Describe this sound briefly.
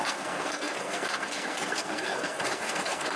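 Running noise of a 15-inch gauge miniature railway train heard from inside a wooden carriage: a steady, dense clatter of the wheels on the track and the wooden body rattling as the train moves along.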